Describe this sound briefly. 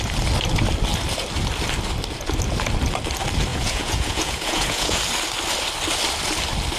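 Mountain bike ridden over a leaf-covered dirt trail: tyres rolling over dry leaves and the bike rattling and knocking over bumps, with a fluctuating low rumble of wind on the microphone.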